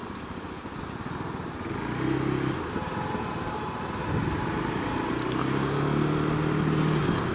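Honda Dio scooter's engine running steadily underway in traffic, under a low rumble of wind buffeting the helmet camera's microphone. A faint constant high whine sits over it.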